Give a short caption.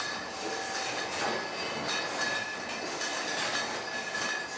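Wine bottling line running: glass wine bottles clinking and rattling against each other as they ride a steel conveyor, over a steady high-pitched machine whine.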